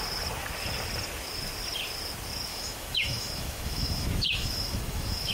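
Outdoor wildlife ambience: an insect's short, high chirping pulses repeating about one and a half times a second, with a bird's short, steeply falling whistled notes four times, over a low steady noise.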